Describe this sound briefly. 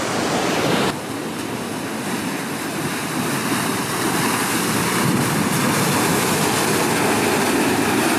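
Ocean surf breaking and washing, with wind buffeting the microphone.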